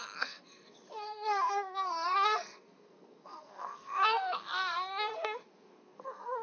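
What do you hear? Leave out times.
Baby vocalizing in about four drawn-out, wavering whiny cries, with short pauses between them.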